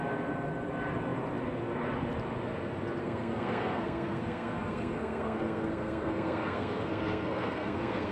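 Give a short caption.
Jet noise from an Airbus A330-300's two Rolls-Royce Trent 700 turbofans as the airliner climbs out overhead after takeoff.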